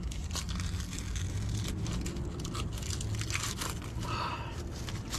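Rapid, irregular crinkling and rustling handling noise over a low steady hum.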